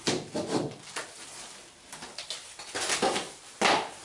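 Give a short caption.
Popcorn-textured ceiling panels being pulled down from the joists and broken up by hand.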